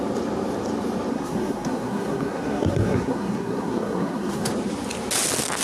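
A water bottle being handled: a single thump about two and a half seconds in, then a short, loud rushing hiss near the end, over a steady background hum.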